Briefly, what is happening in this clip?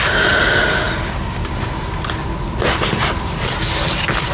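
Paper stickers being peeled off their backing sheets and pressed onto notebook pages.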